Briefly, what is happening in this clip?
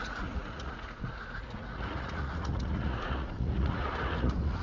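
Mountain bike descending a dirt trail at speed: wind rushing over the camera microphone and tyres running on dirt, with many short clicks and rattles from the bike over bumps.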